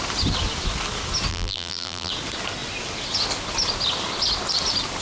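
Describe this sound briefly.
Small birds chirping.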